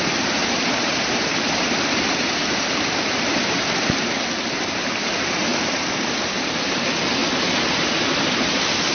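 Small forest creek rushing down a rocky cascade: a steady, even rush of water.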